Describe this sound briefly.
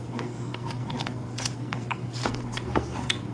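Paper pages of a glossy catalog being turned and handled: a run of faint, irregular rustles and crinkles, over a steady low hum.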